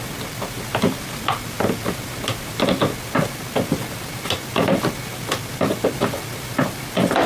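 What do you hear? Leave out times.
Irregular clicks and light knocks of a steel wrench and a plastic hose connector being worked onto a brass pump fitting as the connection is threaded and tightened.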